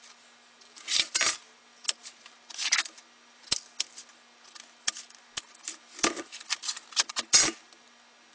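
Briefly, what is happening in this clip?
A hand scribe scratching layout lines into sheet metal in short, irregular strokes, with sharp clicks of metal tools and the sheet being handled. A faint steady hum runs underneath.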